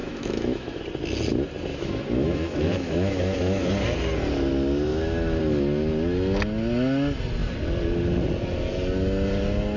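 Simson two-stroke moped engine revving hard as it pulls away and accelerates, its pitch rising and falling several times with a sudden drop about halfway through.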